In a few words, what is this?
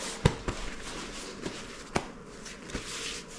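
cloth wiping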